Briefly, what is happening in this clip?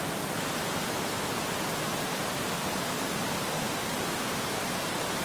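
River rapids rushing over a sloping bedrock ledge: a steady, unbroken rush of white water.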